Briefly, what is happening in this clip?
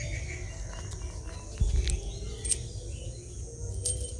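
Outdoor ambience: birds chirping over a low steady rumble.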